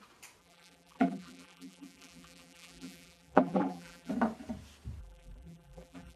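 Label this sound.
glass jar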